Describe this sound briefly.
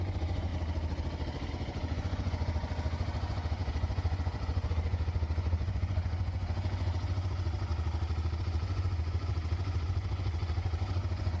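2006 Yamaha XT 660 R's single-cylinder four-stroke engine idling steadily after being started, with no revving.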